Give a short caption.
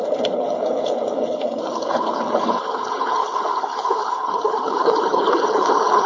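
Underwater sound through a waterproof camera's microphone: a steady muffled rumble of water and a diver's scuba regulator breathing.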